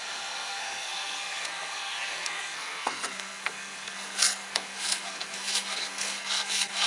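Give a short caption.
A heat gun runs with a steady hum while a scraper takes softened old varnish off a wooden canoe thwart in a quick run of scrapes.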